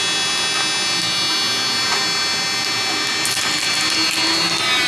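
Countertop vacuum sealer's pump motor running with a steady buzzing hum as it draws the air out of a plastic bag. The bag crackles briefly a little past the middle, and the pump's tone changes near the end.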